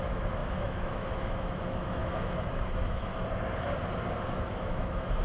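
Steady jet engine noise from airliners on the runway, a heavy low rumble with a faint steady hum above it.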